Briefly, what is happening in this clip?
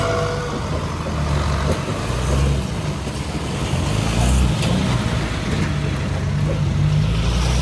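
Heavy diesel engines of a dump truck and a tractor running.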